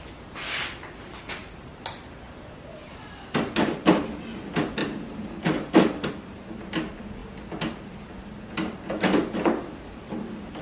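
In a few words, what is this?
printer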